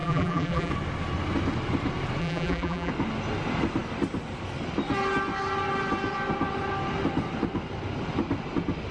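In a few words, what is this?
train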